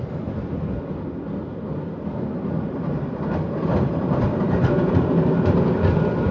Soundscapes > Urban
A cable car goes by going down a hill in San Francisco, then shortly after another one goes by going up the hill. Also some random traffic.
cable, cable-car, field-recording, outside, rail, street, train, transportation, urban